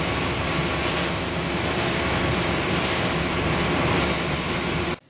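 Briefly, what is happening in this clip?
Automatic spray-painting machine.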